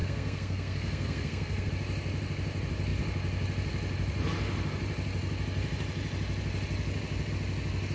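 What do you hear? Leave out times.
A vehicle engine idling steadily, a low even hum that holds throughout with a couple of brief clicks.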